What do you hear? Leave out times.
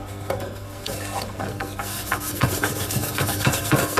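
Metal scrubber held in tongs scraping and wiping across the inside of a hot copper frying pan in quick repeated strokes, spreading molten tin during retinning.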